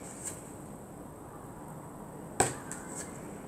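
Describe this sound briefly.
Flashcards handled one at a time.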